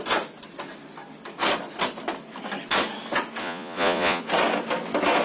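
Irregular sharp plastic-and-metal clicks and knocks, about nine in all and loudest about two and a half seconds in, as the paper pickup roller unit of a Canon IR6000 copier is worked loose and slid out of its cassette bay.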